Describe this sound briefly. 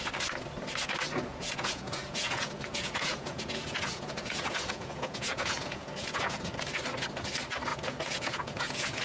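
Paper pages of a handmade photobook turned by hand one after another: rustling paper and many quick, sharp flicks at an uneven pace.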